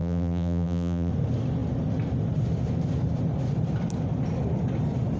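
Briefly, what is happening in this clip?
Steady low rumble of a moving Miami Metromover people-mover car, heard from inside the car as it travels along the elevated guideway.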